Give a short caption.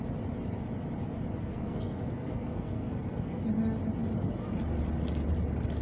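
Double-decker bus heard from inside, a steady low rumble while it waits at traffic lights.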